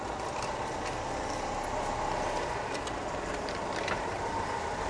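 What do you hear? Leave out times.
Street traffic: a motor vehicle runs along the street.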